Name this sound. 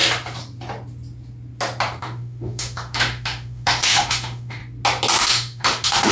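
plastic bottle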